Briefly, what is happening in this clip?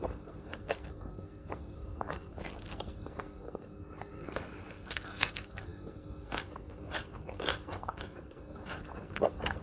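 A person eating close to the microphone: bites, crunching and chewing in irregular strokes.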